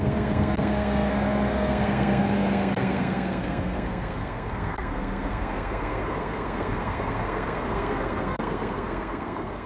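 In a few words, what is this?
truck engine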